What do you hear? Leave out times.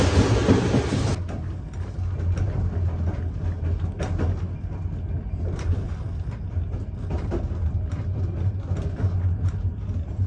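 Running noise of a moving sleeper coach.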